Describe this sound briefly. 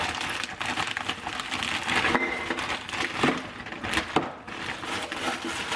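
Crinkling plastic as a bag of frozen chicken breasts is opened and emptied into a plastic-lined slow cooker, with the hard frozen pieces knocking as they drop in.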